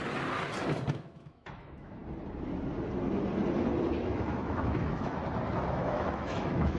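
Two Hot Wheels die-cast monster trucks rolling fast down an orange plastic track: a steady rolling noise of small plastic wheels on the track that drops out briefly about a second in, then carries on.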